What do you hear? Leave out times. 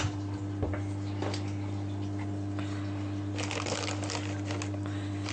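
Kitchen handling sounds: a spoon clinking and scraping against containers as sugar is spooned into a glass bowl of curd.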